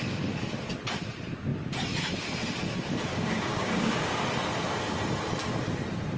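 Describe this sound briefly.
Honda CB Unicorn motorcycle's single-cylinder four-stroke engine idling steadily.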